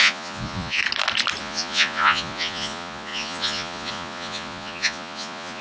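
Foil pouch crinkling and crackling as it is squeezed and wrung out by hand to push fondue cheese into a slow cooker pot. It is an irregular run of crackles, busiest in the first half and thinning out toward the end.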